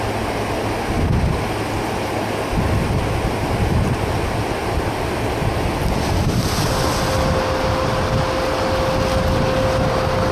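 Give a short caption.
Wind buffeting the microphone, giving irregular low rumbles over a steady outdoor hiss.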